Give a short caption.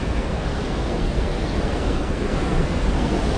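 Big ocean surf from an 8-foot northwest swell breaking and washing, a steady loud roar of white water.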